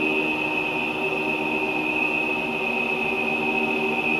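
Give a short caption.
Steady mechanical hum with a high-pitched whine, unchanging throughout, with a few faint clicks.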